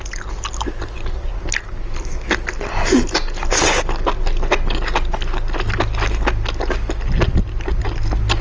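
Close-miked biting and chewing of grilled meat rolls wrapped around enoki mushrooms: many short wet clicks, smacks and crunches, over a low steady hum.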